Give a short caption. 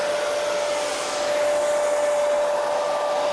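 Hair dryer running continuously: a steady rush of air with a constant whine from the motor.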